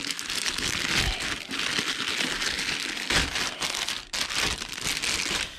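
Clear plastic packaging bag crinkling and rustling continuously as hands work an amplifier out of it, with a few soft knocks of handling.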